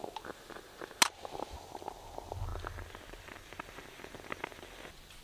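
Bialetti moka pot on a gas burner sputtering and gurgling as the coffee rises: a rapid, irregular crackle, with one sharp metal click of the hinged lid about a second in.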